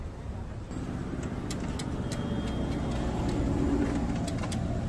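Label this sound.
car engine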